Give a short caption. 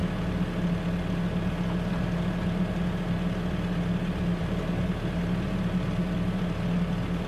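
Tractor engine running at a steady speed, an unbroken drone with a strong low hum.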